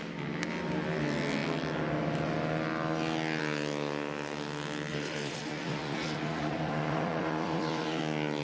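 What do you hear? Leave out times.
Racing sport motorcycles running at high revs, their engine pitch repeatedly rising and falling through the gears as the bikes go past.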